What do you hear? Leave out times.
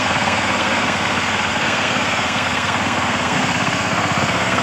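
Small engine of a walk-behind maize harvester running steadily while the machine works through standing maize.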